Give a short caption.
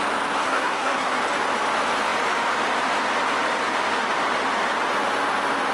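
Turbine-powered unlimited hydroplane running at speed.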